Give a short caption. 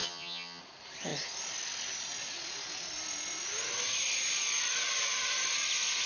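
Walkera CB100 micro RC helicopter's electric motors and rotors spooling up.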